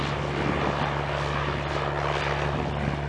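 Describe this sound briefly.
Cessna 172R Skyhawk's four-cylinder Lycoming engine and propeller at takeoff power, a steady drone with an even pitch through the takeoff roll and lift-off.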